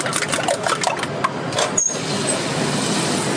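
Rapid metallic clinks of a spoon beating egg mixture in a steel tumbler. About one and a half seconds in, egg batter is poured onto a hot oiled iron tawa and sizzles steadily.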